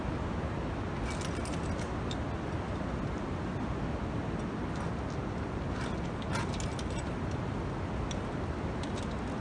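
Metal climbing hardware, carabiners and cams racked on a lead climber's harness, clinking in light, scattered jingles as he moves up a crack, over a steady background hiss.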